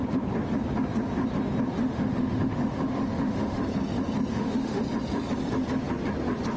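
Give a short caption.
Narrow-gauge train under way, heard through an open carriage window: a loud, steady engine drone over running noise.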